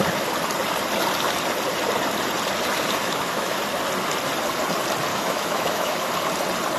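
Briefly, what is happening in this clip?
Shallow stream running over rocks, a steady rush of water.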